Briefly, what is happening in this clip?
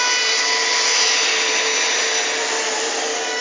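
Compact wood router with a roundover bit running at a steady high whine while it cuts along the edge of a walnut chair frame.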